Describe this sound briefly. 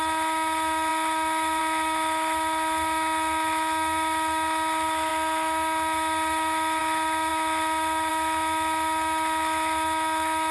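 A steady buzzing drone on the RC plane's onboard camera audio, holding one fixed pitch without any rise or fall.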